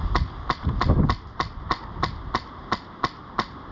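Airsoft gun firing a steady string of about a dozen single shots, roughly three a second, each a sharp crack. Gusty wind rumbles on the microphone underneath, swelling about a second in.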